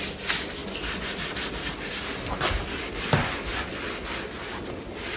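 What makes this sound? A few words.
scrubbing pad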